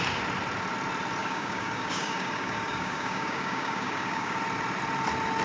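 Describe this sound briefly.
Truck-mounted concrete pump running steadily: diesel engine noise with a constant whine, broken by a few sharp knocks at irregular intervals.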